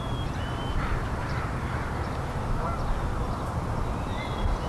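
Outdoor ambience of bird calls: short high whistled chirps and a few harsher calls over a steady low rumble.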